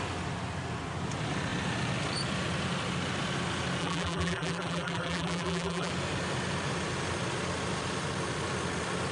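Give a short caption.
Multiquip DCA150 portable diesel generator set running steadily under a load test, heard close up at the engine.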